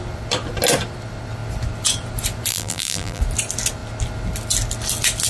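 King crab knuckle shell being cracked and picked apart by hand: a scattered series of sharp cracks and clicks, the loudest about half a second in.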